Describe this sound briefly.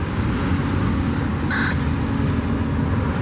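Double-stack intermodal freight train rolling past at close range: a steady rumble and clatter of the well cars' steel wheels on the rails.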